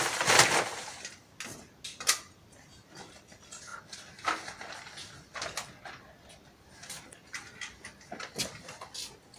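A burst of rustling handling noise in the first second, then scattered faint clicks and knocks from small hard objects being handled, one sharper knock a little over two seconds in.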